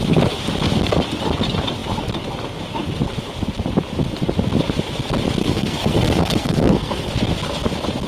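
Wind buffeting the microphone of a camera held out beside a Jeep's wheel as it drives along an overgrown dirt trail, over the rumble of the tyre and rustling brush. There are many small knocks and one sharper knock about six seconds in.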